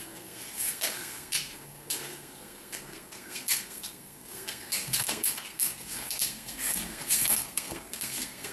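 Irregular light clicks and taps, a few at first and then more often and louder in the second half, the sharpest about seven and a half seconds in.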